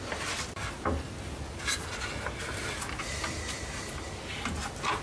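Light workbench handling of a wooden scabbard core and leather: faint rubbing and a few light knocks. A low, steady rumble sets in near the end and is the loudest sound.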